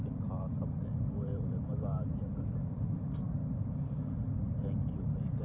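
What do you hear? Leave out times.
Airliner cabin noise in flight: a loud, steady low rumble of engines and airflow, with faint voices over it.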